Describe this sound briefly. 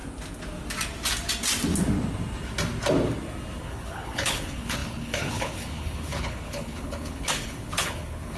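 Scattered clicks and taps of plastic and glass trap parts being handled.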